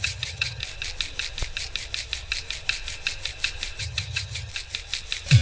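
A steady, rhythmic rasping, about seven evenly spaced pulses a second. Low notes come in near the end.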